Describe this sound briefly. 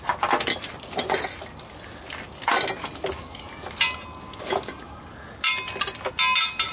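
Old steel fuel lines clinking and scraping against metal as the line assembly is worked loose and pulled out from under the truck. Scattered light knocks.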